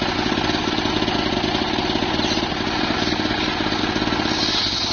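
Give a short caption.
A homemade circular sawmill running steadily while its blade rips a mahogany log lengthwise.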